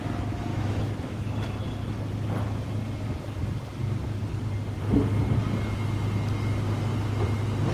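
Toyota Land Cruiser's V8 petrol engine running steadily at low revs as a low, even hum. There is one short thump about four and a half seconds in.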